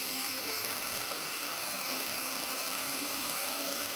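A machine running steadily in the background: a constant low hum under an even hiss.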